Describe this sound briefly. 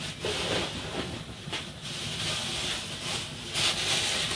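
A steel pot of egusi soup simmering on a gas stove with a steady hiss.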